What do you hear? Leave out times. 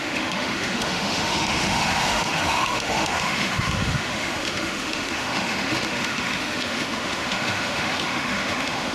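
A 16mm-scale live-steam garden railway locomotive running along its track, heard from on board: a steady hiss with many sharp clicks.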